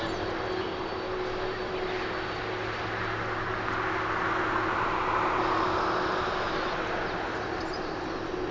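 Boeing 747-400 freighter's four jet engines running at low taxi power: a steady hum and rush with a constant tone, swelling slightly in the middle.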